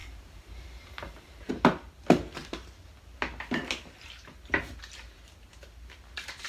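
Scattered clicks and knocks of small items being handled and set down on a desk, loudest about one and a half seconds in.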